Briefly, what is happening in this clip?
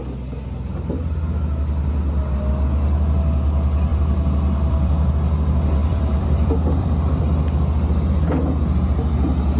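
Heavy diesel engine of earth-moving machinery running hard and steadily, with a faint whine that slides in pitch.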